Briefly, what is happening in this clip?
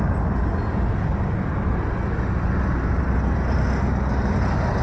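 Jet airliner's engines at takeoff thrust, heard from a distance as a steady low rumble during the takeoff roll and rotation.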